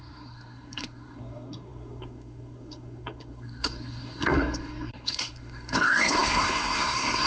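Small clicks of a spatula scraping butter and sugar off a wire whisk, then a clunk as the tilt-head of a KitchenAid Classic stand mixer is lowered about four and a half seconds in. About six seconds in the mixer's motor starts and runs steadily with a whine, creaming butter and sugar with the wire whisk.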